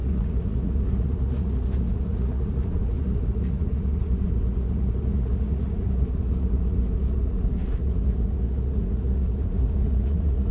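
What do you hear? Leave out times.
The Caterpillar C13 ACERT diesel engine of a NABI 416.15 transit bus running steadily, heard from the rear seats inside the bus as a low-pitched drone.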